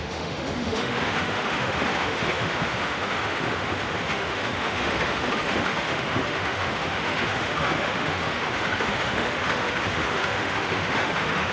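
Heavy hail and rain beating down, a dense steady hiss with many small hits of hailstones. It steps up in loudness about half a second in.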